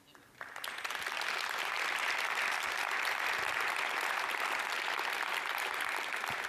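Audience applauding. The clapping starts about half a second in, after a short hush, holds steady, and begins to die away near the end.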